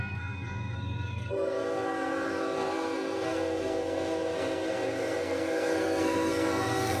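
Union Pacific diesel locomotive's horn sounding one long blast of about six seconds, starting about one and a half seconds in, over the low rumble of the approaching train.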